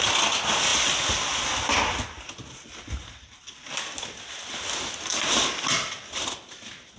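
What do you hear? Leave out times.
Cardboard box and packing paper rustling and scraping, with scattered knocks, as new chrome motorcycle exhaust pipes are pulled out of their packaging.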